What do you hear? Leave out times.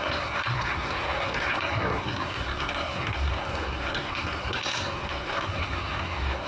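Bamboo strip-slicing machine running: electric motor driving chain-and-belt feed rollers, with a continuous mechanical clatter of rapid clicks as a bamboo strip is fed through and shaved thin.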